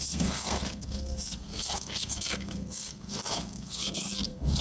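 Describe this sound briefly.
Newborn kittens nursing and shifting against their mother cat in a cardboard box: quiet, irregular rustling and soft clicks.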